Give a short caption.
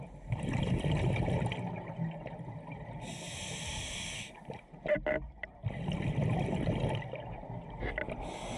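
Scuba diver breathing through a regulator underwater.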